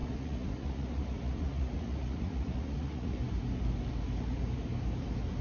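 Steady low background rumble with a faint droning hum.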